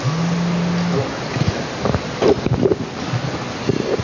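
A low, steady hum through the sound system that rises into place and holds for about a second. It is followed by a scatter of knocks and bumps from a handheld microphone being handled as it is passed to the next speaker and checked.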